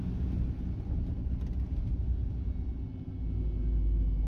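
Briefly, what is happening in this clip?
Double-decker bus heard from inside the upper deck while moving: steady low engine and road rumble with a humming engine note that shifts in pitch.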